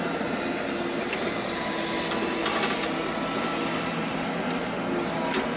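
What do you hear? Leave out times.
Steady mechanical harbour noise with a few sharp metallic clanks or knocks and brief high squeals scattered through it.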